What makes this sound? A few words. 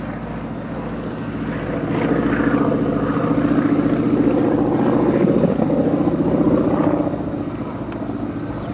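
airplane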